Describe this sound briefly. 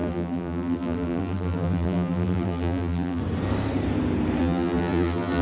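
A pack of BriSCA F1 stock cars racing on a shale oval, their V8 engines running loud together, the engine notes rising and falling as the cars accelerate and lift through the bends.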